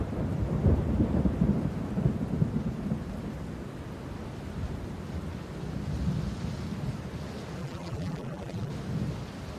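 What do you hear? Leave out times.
Heavy rain falling steadily, with rolls of thunder rumbling underneath.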